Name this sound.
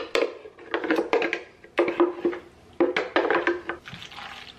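pasta straining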